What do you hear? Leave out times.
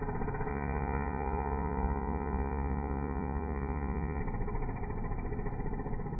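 Gas-powered string trimmer running steadily while cutting grass.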